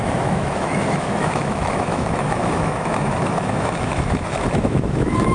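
Inline skate wheels rolling over a concrete parking deck, a steady rolling noise mixed with wind buffeting the microphone. A faint high whine comes in near the end.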